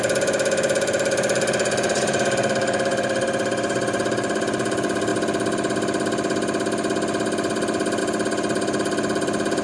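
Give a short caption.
Common rail injector test bench running its automatic test: the electric drive spinning the high-pressure pump.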